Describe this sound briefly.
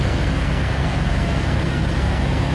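Inland cargo vessel passing on the river: a steady low diesel engine drone, with the wash of its bow wave over it.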